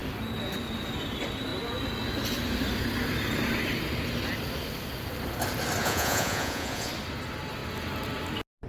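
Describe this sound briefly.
Car engines running as cars creep past on a road, over a steady traffic hum, with indistinct voices of people nearby.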